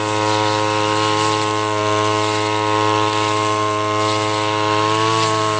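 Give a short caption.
Backpack brush cutter's small petrol engine running at high speed while cutting grass.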